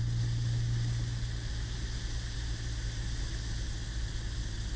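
Car engine and road noise heard from inside the moving car's cabin: a steady low drone that drops in level a little over half a second in.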